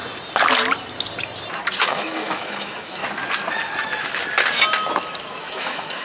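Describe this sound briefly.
Firewood and cookware being handled at a clay wood-fired stove. Scattered light knocks and clinks.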